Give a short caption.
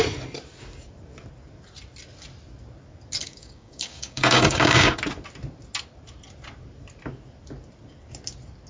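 Plastic LEGO pieces clicking and rattling as they are handled and pressed together: many small irregular clicks.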